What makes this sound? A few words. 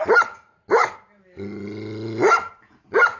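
dog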